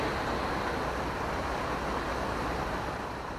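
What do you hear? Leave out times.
Sea surf washing against a rocky shore.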